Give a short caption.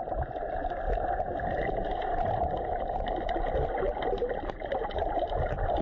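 Muffled underwater sound picked up by an action camera in its waterproof housing: a low rumble and gurgling of water.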